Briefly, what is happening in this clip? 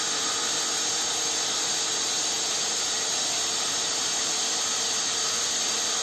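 Hydraulic rock drill on a tunnel bolting rig's boom, drilling a bolt hole into the rock wall, running loud and steady.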